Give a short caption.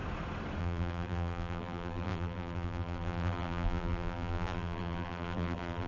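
An engine idling steadily, a low even hum.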